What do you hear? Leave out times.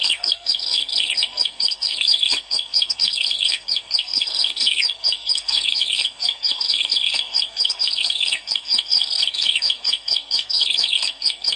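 Ciblek alang-alang, a prinia, singing non-stop as a lure recording: a fast, unbroken chatter of high chirps.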